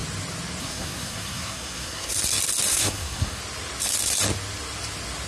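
Electric arc welding on a motor rotor shaft to build up its worn bearing seat: a welding machine hums steadily, and the arc crackles in two short bursts, about two seconds in and again about a second and a half later.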